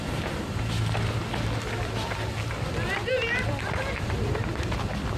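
Footsteps on a rubber running track, a run of short, light taps as a person steps over low training hurdles.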